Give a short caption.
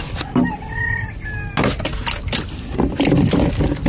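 Freshly caught tilapia flopping and slapping in shallow water in the bottom of a boat, with irregular knocks and splashes as they are handled into a plastic cooler.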